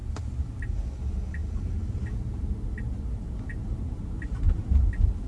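Tesla Model Y turn-signal indicator ticking about once every three-quarters of a second during a left turn, over a low steady road rumble in the cabin; the ticking stops near the end as the turn is completed. A single sharp click about half a second in.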